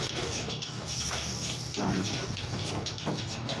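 A valve where a hose hangs from an overhead pipe being opened, with a hiss through the line for about a second and a half, over a steady low machine hum and scattered clicks.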